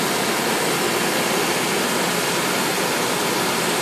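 Steady construction-site machinery noise, an even drone with no single knock or tone standing out.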